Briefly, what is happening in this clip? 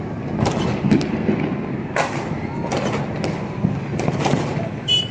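Fireworks and firecrackers going off all over a city at once: a dozen or more irregular bangs and pops, near and far, over a steady low din.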